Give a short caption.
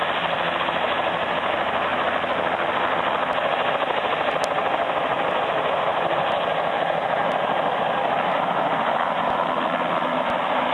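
Helicopter running on the ground with its rotor turning, a loud steady drone with low engine tones, warming up before takeoff.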